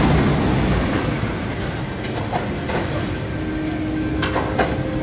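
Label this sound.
roller coaster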